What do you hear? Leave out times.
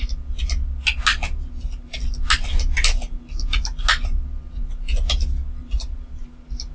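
Computer keyboard being typed on.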